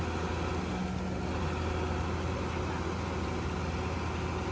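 Niigata NFB6C asphalt paver's diesel engine running steadily with a low, even hum.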